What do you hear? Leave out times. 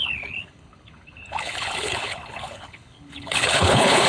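A person wading waist-deep in a pond and splashing water over his body with his hands.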